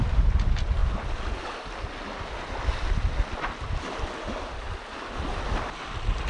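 Wind buffeting the microphone in gusts, coming and going as a low rumble, over the steady wash of waves against a sailing yacht's hull under way.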